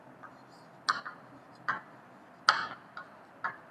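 Chalk writing on a chalkboard: about six short, irregular taps and scrapes as the chalk strikes and drags across the board, faint, with quiet between strokes.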